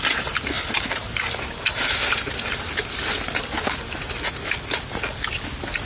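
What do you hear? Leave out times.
Close-up eating sounds: crisp bites and chewing of raw cucumber and leafy greens, many sharp irregular crunches and mouth clicks.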